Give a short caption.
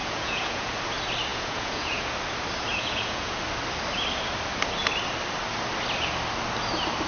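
Stream ambience: a steady rush of flowing water.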